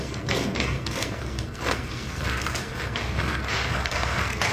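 Scissors cutting through a paper sewing pattern: several short snips in the first two seconds, then a longer stretch of cutting and paper rustling.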